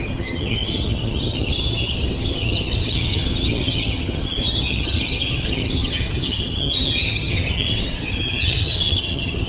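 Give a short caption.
Birdsong: many small birds chirping and singing in a dense, overlapping chorus over a steady low rumble of outdoor background noise.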